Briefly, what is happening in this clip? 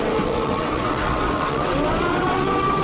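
Rotary extraction carpet-cleaning tool running over carpet: its spinning head and vacuum suction through the hose make a steady whining drone.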